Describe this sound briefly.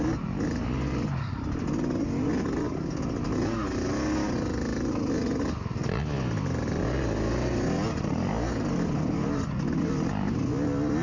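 Yamaha YZ125X two-stroke dirt bike engine under race riding, revving up and down over and over as the throttle is worked.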